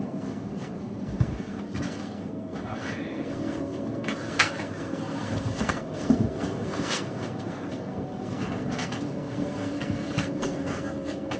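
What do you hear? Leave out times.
Scuffs, scrapes and scattered knocks of someone crawling and climbing through a tight rock passage in a cave, over a steady low hum.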